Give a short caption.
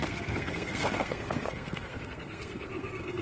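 Electric drive of an Absima Sherpa RC crawler, a brushless motor with a metal gearbox, running steadily as the truck climbs a snow slope.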